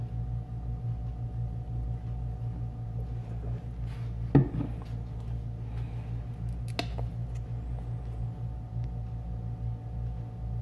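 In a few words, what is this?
electric motor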